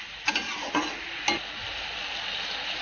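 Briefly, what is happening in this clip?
Cabbage stir-frying in a hot metal wok: a steady sizzle, with a metal spoon scraping and clacking against the pan in quick, irregular strokes as the vegetables are stirred and tossed.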